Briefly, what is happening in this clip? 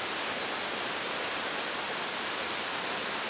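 Waterfall close by, a stream pouring over stepped rock ledges into a pool: a loud, steady, even rush of falling water.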